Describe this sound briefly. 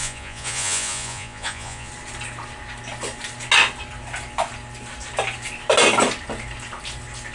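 House cats meowing now and then, begging for food, over a low steady hum. Two short, sharp louder noises come late on.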